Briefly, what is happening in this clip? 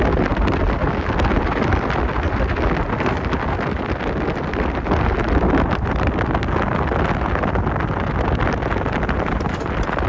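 Strong wind buffeting the microphone: a continuous loud rush and rumble, heaviest in the low end.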